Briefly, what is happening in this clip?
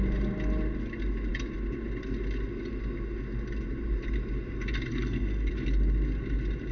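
Nissan 350Z's 3.5-litre V6 running hard through a Nismo catback exhaust, heard inside the cabin under heavy low road and wind rumble.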